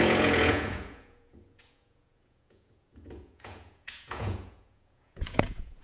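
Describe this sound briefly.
Cordless drill run in short bursts, boring into a white plastic part, with clunks and knocks of plastic parts and tools being handled on the bench between.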